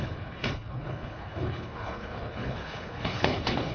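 Dover hydraulic elevator car running, a steady low hum inside the cab, with one sharp knock about half a second in and a few light knocks near the end.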